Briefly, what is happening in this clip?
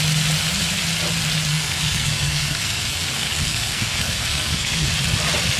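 Shredded cabbage and meat sizzling in a frying pan on a portable gas stove, stir-fried with a spatula that scrapes and knocks against the pan now and then.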